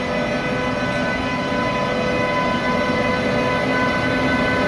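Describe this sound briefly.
DB Class 101 electric locomotive pulling away with an Intercity train. Its traction equipment gives off several steady whining tones over a rumble, slowly growing louder as it moves off.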